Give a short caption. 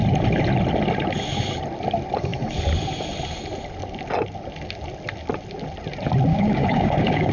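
Scuba divers' exhaled regulator bubbles heard underwater.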